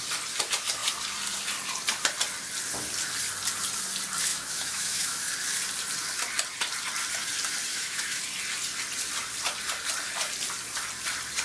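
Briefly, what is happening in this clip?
Water spraying steadily from a handheld bath sprayer onto a lathered dog's coat and splashing down into a grooming tub, with scattered small splashes and drips.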